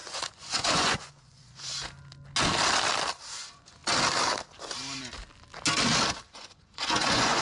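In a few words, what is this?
shovel on gravel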